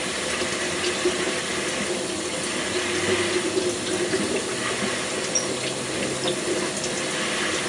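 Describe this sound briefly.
Water running steadily from a bathroom tap or shower.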